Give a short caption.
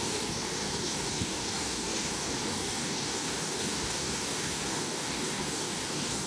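Steady rushing noise with no distinct events.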